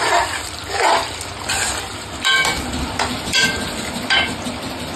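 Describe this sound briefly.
Metal ladle stirring curry in an aluminium karahi.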